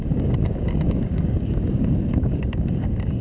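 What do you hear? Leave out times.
Airflow buffeting a keel-mounted camera's microphone in hang glider flight.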